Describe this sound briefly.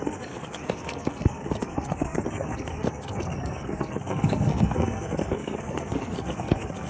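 Hail and heavy rain pelting the ground: a dense, irregular clatter of many small impacts.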